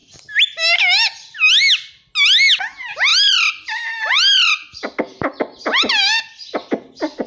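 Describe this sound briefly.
Indian ringneck parrot vocalising.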